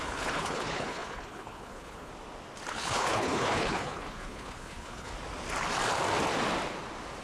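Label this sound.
ocean waves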